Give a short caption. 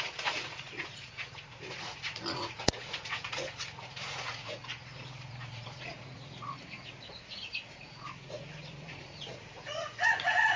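A wild boar sow and her striped piglets grunting and rustling at feeding, a steady run of short grunts and clicks.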